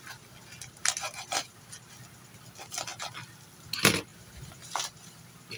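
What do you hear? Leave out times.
Plastic parcel wrapping rustling and crackling in short, scattered sounds as it is torn open by hand.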